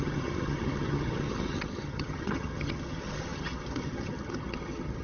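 Handheld camera handling noise: a steady hiss with a few short knocks and clicks about one and a half to three seconds in, as the camera is moved around inside a car's cabin.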